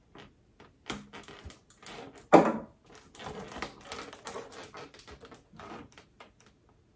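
Scattered small clicks, taps and rustling of craft materials being handled, with one sharp knock about two and a half seconds in.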